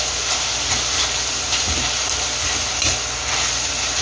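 Beef steak and vegetables sizzling in a stainless steel frying pan, with metal tongs clicking against the pan as the meat is turned; one sharp clack about three seconds in.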